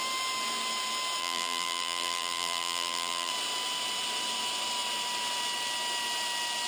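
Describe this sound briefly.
Handheld power drill/driver running continuously with a steady high whine that sags slightly in pitch, spinning out the screws that hold the plate under the engine.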